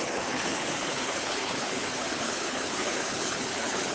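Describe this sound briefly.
Multi-jet low-pressure gas burner, 175,000 BTU, running at 0.5 psi with its ball valve fully open: a steady, even rushing noise of the gas jets burning.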